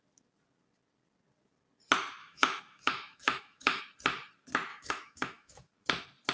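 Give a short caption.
Knife chopping cucumber on a cutting board.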